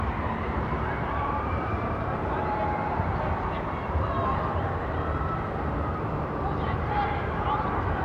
berlin, voltairestr. - distant christmas market
sunday evening, sound of the nearby christmas market in an inner courtyard